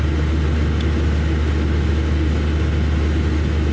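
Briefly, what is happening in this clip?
Steady low rumble of an engine running nearby, holding an even level throughout.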